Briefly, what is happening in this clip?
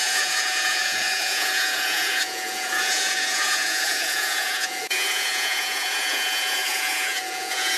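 Band saw cutting a thick pine board along a curved line.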